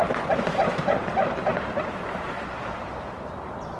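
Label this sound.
waterfowl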